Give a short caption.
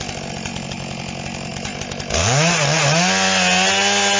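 Stihl 661 chainsaw with square-ground full-chisel chain.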